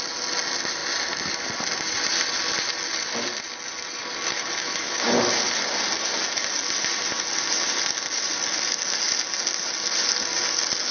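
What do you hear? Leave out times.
Stick (SMAW) welding arc on a 7018 electrode crackling and sizzling steadily during a vertical-up bead.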